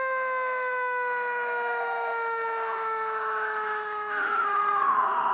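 Several emergency-vehicle sirens sounding at once, their pitches gliding slowly downward; a louder siren comes in about four seconds in and falls in pitch.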